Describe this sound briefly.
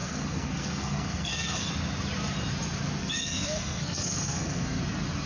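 Newborn long-tailed macaque calling: about six short, high-pitched squeaks, each rising and falling in pitch, at irregular intervals over a steady low hum.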